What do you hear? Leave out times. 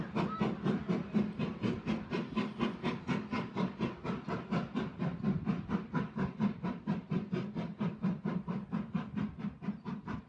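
GWR 7800 Class 'Manor' steam locomotive working hard under steam.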